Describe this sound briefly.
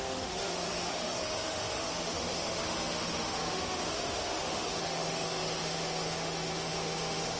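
Concrete mixer truck's diesel engine running steadily, a continuous low engine hum.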